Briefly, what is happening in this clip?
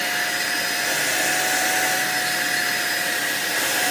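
Vacuum cleaner running steadily, a rushing noise with a steady whine, its nozzle held on a cat's belly fur.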